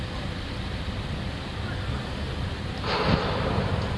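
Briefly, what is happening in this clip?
Outdoor street ambience.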